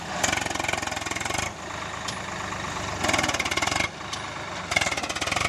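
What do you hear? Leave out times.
Swaraj 744 XT tractor's diesel engine running under load, pulling a trolley full of mud across soft ground.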